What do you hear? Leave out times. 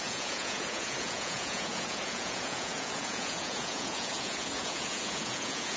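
Water of a shallow spring-fed stream rushing and splashing over rocks and pebbles in a steady wash.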